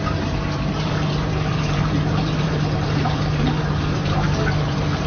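Steady background of trickling, bubbling water with a low steady hum, from aquarium filters and pumps running in the shop.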